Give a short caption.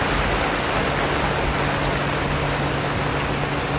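Steady rain falling on a garden and a wet wooden deck.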